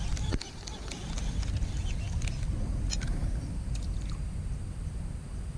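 A cast with a Daiwa Tatula SV TW baitcasting reel: one sharp click from the reel about half a second in, then a faint splash of the soft frog lure landing about three seconds in. A steady low wind rumble on the microphone runs under it.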